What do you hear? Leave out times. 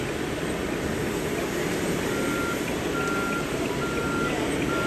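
Reversing beeper from a scale RC dump truck's sound module.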